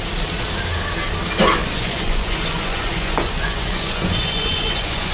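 Oil sizzling steadily as lauki (bottle gourd) and besan kofte fry in a metal kadhai on high flame. Two light knocks, about one and a half and three and a half seconds in, from the metal slotted spoon against the pan.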